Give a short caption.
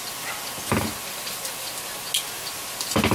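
Hard objects being handled and set down on a hard surface.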